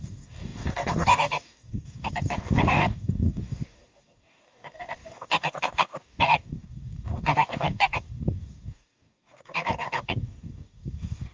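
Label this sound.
goose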